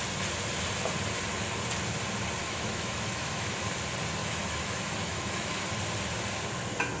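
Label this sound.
frying pork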